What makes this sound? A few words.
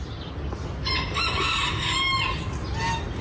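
rooster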